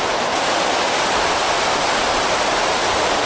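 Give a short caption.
River water pouring over a low mill dam and churning below it.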